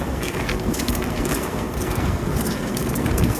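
Footsteps on pavement while walking, with a low wind rumble on the phone microphone and chewing of a mouthful of brownie, heard as a steady run of small ticks and taps.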